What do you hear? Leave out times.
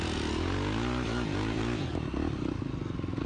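Off-road vehicle's engine running steadily while driving a trail.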